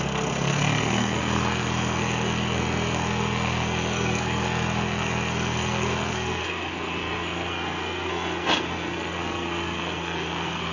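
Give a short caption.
Diesel tractor engines running under load as a Mahindra 275 DI tows a Mahindra 575 DI stuck in mud by rope.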